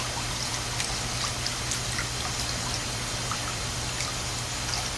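Steady low hum under an even hiss, with a few faint scattered ticks.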